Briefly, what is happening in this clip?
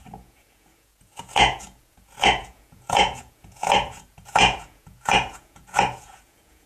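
Kitchen knife chopping an onion on a wooden cutting board.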